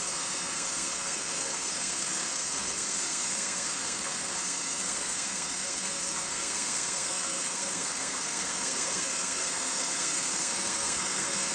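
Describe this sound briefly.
Steady, unbroken hiss of steam escaping from the standing SNCF 241P steam locomotive 241P17.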